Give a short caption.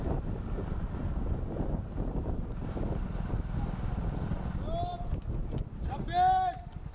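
Wind buffeting the microphone in a steady low rumble while the camera moves alongside the runners.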